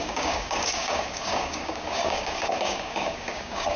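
Flexible plastic tubing being handled and fed into a plastic solution tank: irregular light rubbing, scraping and small clicks and taps.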